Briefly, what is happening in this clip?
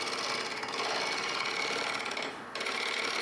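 Freshly sharpened spindle gouge, used as a scraper on its burr, scraping a wooden sphere as it spins on the lathe to take down the two points still proud of the surface.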